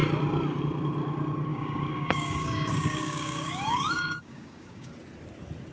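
Wind and road noise from riding a bicycle in traffic, with a motor vehicle's engine humming nearby and revving up about three and a half seconds in. The noise then drops abruptly to a quieter background.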